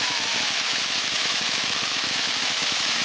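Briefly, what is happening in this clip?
Many fireworks going off at once, ground-level fountains and rapid-fire stars, making a loud, steady crackling hiss in which the separate pops merge into one continuous noise.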